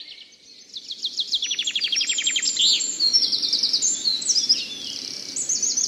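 Small songbirds singing outdoors: quick runs of high chirps and rapid trills, starting about half a second in and continuing, over a faint outdoor hum.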